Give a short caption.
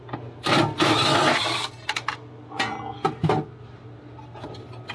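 Cordless power driver running in short spurts as it backs out sheet-metal screws, with clicks and knocks of thin aluminium panels being handled, over a steady low hum.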